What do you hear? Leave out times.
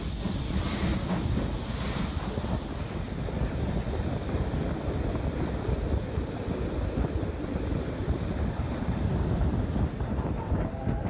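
Steam train running, heard from an open carriage window.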